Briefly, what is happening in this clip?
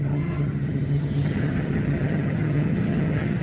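An electric commuter train running, heard from inside the carriage as a steady rumble.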